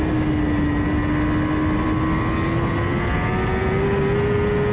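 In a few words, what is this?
motorcycle engine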